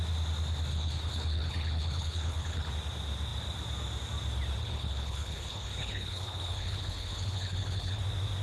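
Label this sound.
diesel locomotive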